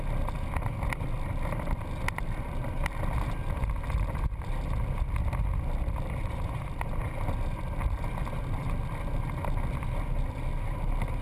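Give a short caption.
Off-road vehicle's engine running steadily while driving a bumpy dirt trail, picked up by a hood-mounted GoPro as a loud, even rumble with frequent short knocks and rattles from the rough ground.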